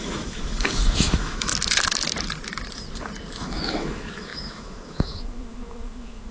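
A light spinning rod and reel being handled and cast: scattered clicks and rustles with a brief loud rush of noise about one and a half seconds in. After a sharp click about four and a half seconds in, a flying insect buzzes with a faint steady hum.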